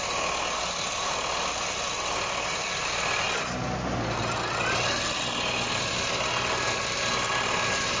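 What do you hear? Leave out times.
Olive tree shaker machine running steadily as it shakes the tree.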